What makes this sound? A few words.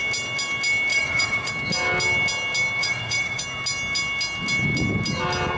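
crossing bell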